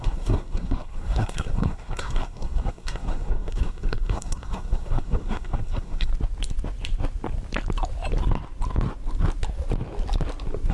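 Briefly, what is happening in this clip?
Close-miked chewing and crunching of frozen blueberries taken from a spoon: a dense, unbroken run of crisp crunches and bites.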